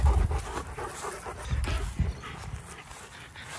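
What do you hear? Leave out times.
Dogs panting close by, with low rumbles on the microphone coming and going.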